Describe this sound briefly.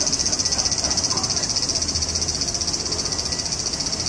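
A chorus of summer cicadas buzzing in a steady, high-pitched drone.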